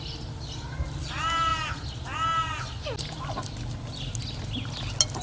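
Two short animal cries in the open air, each rising and then falling in pitch, about a second apart. A steady low rumble sits underneath.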